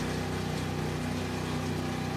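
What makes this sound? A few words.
harvester engine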